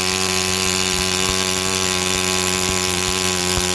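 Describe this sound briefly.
YS-115 Warbird Special four-stroke glow engine on a model airplane running steadily.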